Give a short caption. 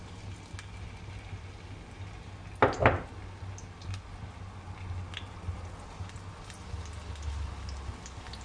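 Hot oil in a small nonstick frying pan sizzling softly with scattered little pops as sliced pieces are laid into it.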